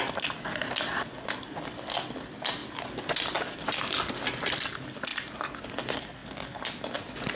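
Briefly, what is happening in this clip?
Crunching and chewing of crisp bhelpuri with broken fuchka shells: many sharp crackling bites one after another, with occasional light clinks of a spoon on the plate.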